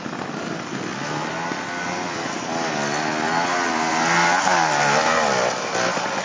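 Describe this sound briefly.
Trials motorcycle engines revving and blipping as they are ridden slowly through a section, the pitch rising and falling with each throttle opening.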